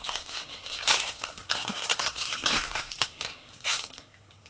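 Foil wrapper of a Pokémon booster pack crinkling and tearing as it is pulled open by hand: a run of irregular crackles that dies down near the end.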